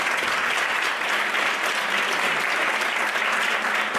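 An audience applauding steadily: many hands clapping at once in a dense, even patter.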